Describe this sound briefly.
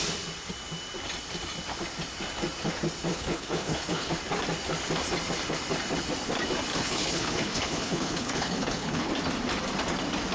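Two-foot narrow-gauge steam train passing.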